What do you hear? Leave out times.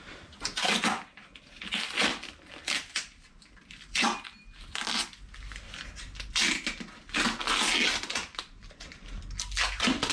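A series of short scrapes, clicks and rustles from hands and tools working on the cast motor pulley of a Bridgeport milling machine, with a few brief metallic rings among them.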